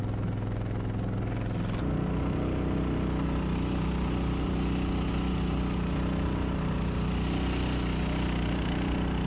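A PPF mud motor running steadily, pushing a small layout boat across the water. Its tone changes abruptly about one and a half seconds in, then holds steady.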